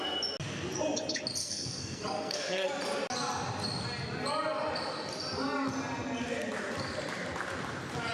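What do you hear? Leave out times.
Basketball game sound in a large gym: a ball bouncing on the hardwood floor, with players' voices calling out and echoing in the hall.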